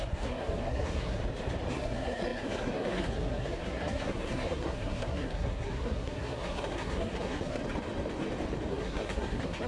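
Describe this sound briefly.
A freight train of tank cars and boxcars rolling past close by, its steel wheels clicking over the rail joints in an uneven patter above a steady rumble.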